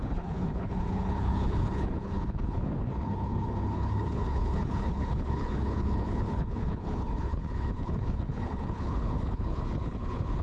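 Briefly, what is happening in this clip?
Sodikart kart's engine running hard, its pitch climbing slowly, dropping, and climbing again several times as the kart speeds up and slows for corners.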